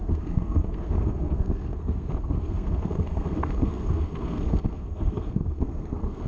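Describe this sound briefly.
Wind buffeting the microphone of a mountain bike rider's action camera, mixed with tyre noise as the bike climbs a loose gravel track.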